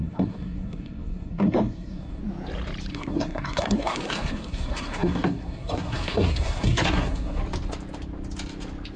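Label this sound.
boat gear handling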